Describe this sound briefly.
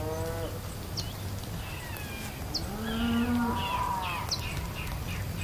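Two long, low animal calls.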